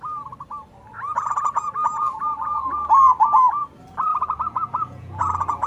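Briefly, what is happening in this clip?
Zebra doves (perkutut) singing their rolling, staccato coo phrases, one bird answering another. The phrases repeat almost without pause, with a few short breaks.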